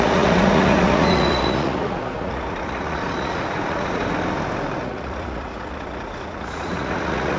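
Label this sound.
truck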